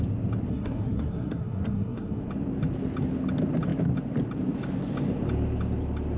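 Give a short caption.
Car engine and tyre noise heard from inside the cabin of a manual car driving at low speed on a residential road.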